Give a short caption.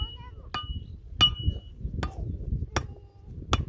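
Steady hammering on metal.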